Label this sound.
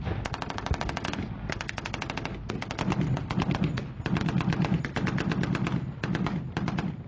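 machine gun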